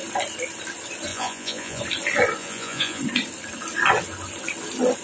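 A wooden spatula stirring chicken and red lentil curry in a non-stick kadai, giving soft wet squelches and scrapes at irregular intervals.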